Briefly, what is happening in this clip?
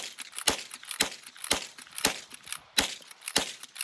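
Uberti 1873 Winchester Short Rifle, a lever-action replica, fired rapidly with .38 Special rounds.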